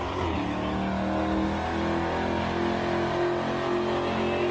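Car engine revved up and held at steady high revs during a burnout, over the hiss of the rear tires spinning on the pavement. The revs dip about a second before the end.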